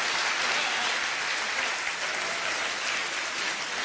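Audience applauding, a steady clatter of many hands clapping that eases slightly near the end.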